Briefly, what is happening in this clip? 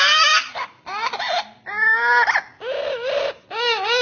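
A parrot mimicking a small child's crying: about eight wailing sobs. The first ones are long and rise in pitch, and the later ones are shorter and waver up and down.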